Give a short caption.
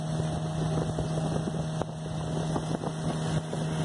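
Small outboard motor running steadily at speed, driving an aluminium boat, with wind buffeting the microphone.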